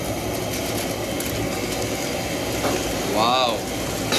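Steady rush of ramen broth boiling in a pan on a gas burner. A man says a drawn-out "wow" about three and a half seconds in, and there is a sharp click near the end.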